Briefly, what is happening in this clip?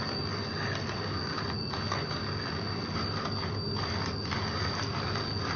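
Hand-cranked manual coffee grinder grinding coffee beans: a steady mechanical scraping and rattling.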